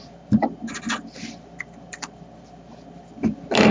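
Felt-tip marker writing on paper in a few short scratchy strokes, with a couple of light ticks. Near the end comes a louder rustling clatter as the paper or marker is handled.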